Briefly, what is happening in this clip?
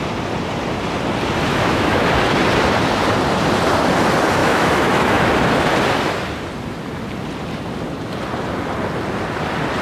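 Wind rushing over the microphone: a steady noise that swells in gusts, with three stronger surges.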